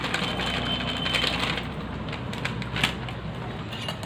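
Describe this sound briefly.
Curry bubbling in a wok on a gas stove, a steady rapid crackling patter, with a few clicks and a plastic packet rustling as milk powder is handled beside a steel bowl.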